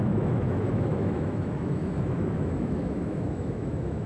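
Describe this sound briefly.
Boeing 737-800's CFM56-7B turbofan engines at takeoff thrust as the jet climbs away after liftoff.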